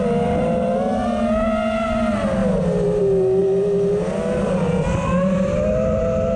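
Quadcopter motors and propellers whining as it flies, heard from its own onboard camera. The pitch rises and falls with the throttle and drops for about a second around the middle.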